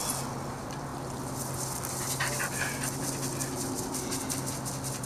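Two elkhounds, a Swedish Elkhound and a Norwegian Elkhound, panting and moving about in long grass, with a short faint sound from one of them about halfway through.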